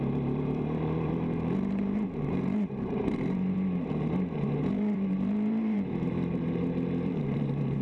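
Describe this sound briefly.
Dirt bike engine running at riding speed.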